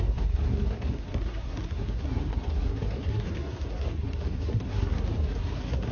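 Steady rain on a car's roof and windshield heard from inside the cabin, over a continuous low rumble.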